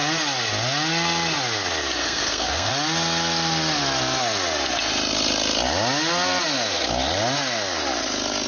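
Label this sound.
chainsaw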